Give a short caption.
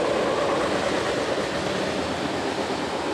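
Freight train of centerbeam flatcars loaded with lumber rolling past.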